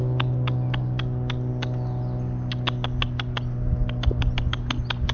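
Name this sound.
clicking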